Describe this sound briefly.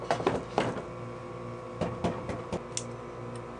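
Circular saw cutting 3/8-inch plywood, the motor running steadily through long cuts.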